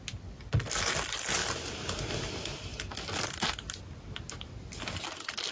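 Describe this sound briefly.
Clear plastic wrapping on a Kaweco pencil box being torn and crinkled as it is peeled off.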